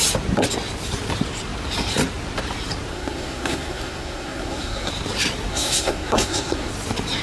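Glossy photobook pages being handled and turned: soft paper rustling and sliding, with a few sharper page flaps, the two loudest about half a second in and about six seconds in.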